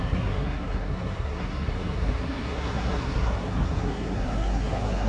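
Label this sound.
vehicle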